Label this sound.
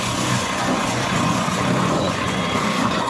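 motor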